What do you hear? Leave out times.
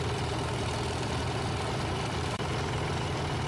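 An old steel-wheeled tractor engine runs steadily under load, driving a belt-powered saw that is cutting boards. The saw and belt hum continuously over the engine's low rumble, with no pause.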